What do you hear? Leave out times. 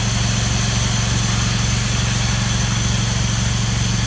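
Pressure washer's engine and pump running steadily with a low pulsing hum, under the hiss of the water jet spraying from the wand.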